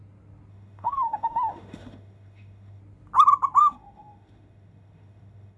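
Zebra dove (local perkutut) cooing: two short phrases of quick repeated coos, about half a second in and again about two and a half seconds later, over a faint steady low hum.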